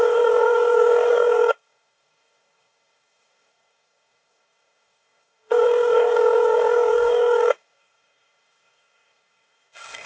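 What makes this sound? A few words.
telephone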